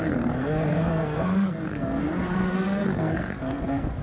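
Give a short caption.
Motocross bike engine heard from on board, revving up and down over and over as the rider accelerates, shifts and backs off around the dirt track.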